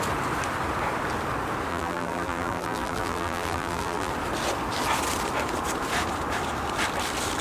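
Siberian husky sniffing about in snow, with a few short sharp sounds in the second half over a steady background hiss.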